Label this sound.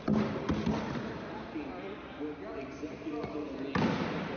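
cornhole bags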